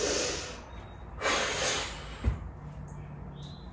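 A woman breathing hard with exertion during a weighted exercise: two forceful exhalations about a second and a half apart, then a short thump.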